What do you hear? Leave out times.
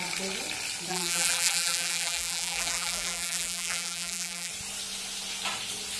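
Sliced potatoes, drumstick (moringa) pods and tomato sizzling in hot mustard oil in a wok as they are stirred with a spatula.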